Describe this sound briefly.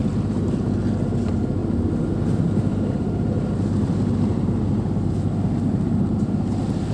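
Steady wind buffeting the microphone over the rush of sea water along a sailboat's hull as it sails along.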